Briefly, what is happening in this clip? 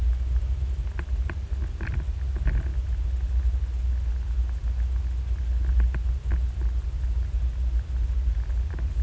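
Steady low rumble of a Peugeot car's engine and tyres heard from inside the cabin.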